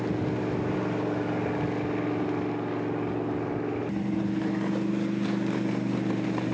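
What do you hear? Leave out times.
Donzi 22 Classic powerboat running at speed, its engine droning steadily over the rush of water and wind.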